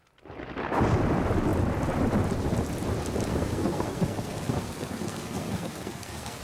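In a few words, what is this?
rain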